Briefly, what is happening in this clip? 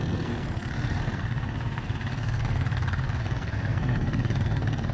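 ATV (quad bike) engine running steadily under the rider, heard from the machine itself, with tyre and mud noise as it rides a wet dirt trail.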